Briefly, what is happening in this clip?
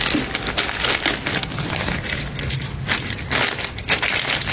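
Thin clear plastic toy wrapping crinkling and crackling irregularly as it is opened by hand and the small toy pieces are taken out.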